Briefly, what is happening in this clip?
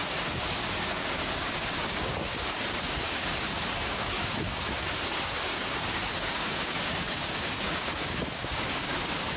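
Hurricane-force wind with driving rain: a loud, steady rush of noise that does not let up.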